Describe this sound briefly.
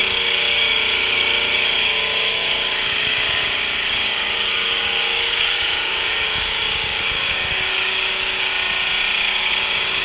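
SMTmax SL-310 oil-free dental air compressor running steadily: an even motor whir with a strong hiss.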